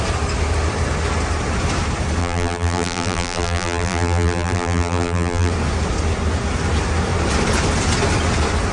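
Hino AK3HR Ranger bus engine running under way with a heavy, steady low rumble and road noise. A short horn blast sounds near the end.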